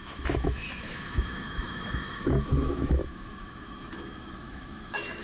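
Steady hiss of a two-burner propane camp stove heating a stainless pot, under low thumps of wind buffeting the microphone. A short metallic rattle near the end as the pot lid is handled.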